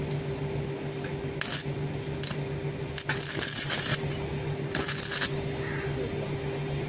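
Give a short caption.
Stick (arc) welding of thin stainless steel sheet.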